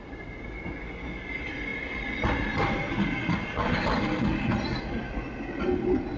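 Hankai Tramway tram car 607 passing close by: a high steady whine, then about two and a half seconds in a quick run of sharp clacks, about eight in two seconds, as its wheels go over the track joints.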